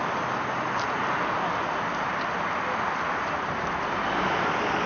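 Steady outdoor urban background noise: an even rushing hum like distant traffic, rising slightly near the end.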